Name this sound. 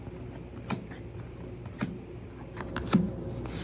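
trading cards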